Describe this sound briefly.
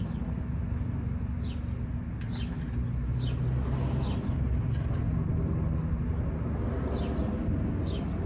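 Small birds chirping over and over.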